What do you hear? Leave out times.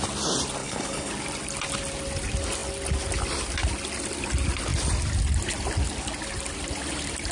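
Shallow creek water trickling over pebbles and stones.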